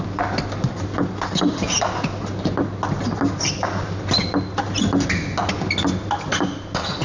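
Table tennis ball ticking sharply off rackets and the table in a long rally, an irregular run of about two or three hits a second. Short squeaks of shoes on the court floor come in between the hits.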